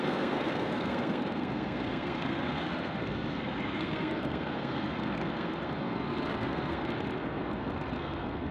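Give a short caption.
Aircraft engine running loudly: a broad roar with a steady high whine over it.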